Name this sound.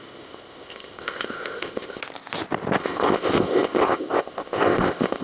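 cat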